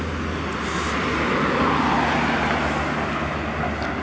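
Road traffic: a passing vehicle, its tyre and engine noise swelling from about a second in and fading toward the end, over a steady low engine hum.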